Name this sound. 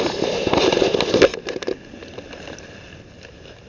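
rustling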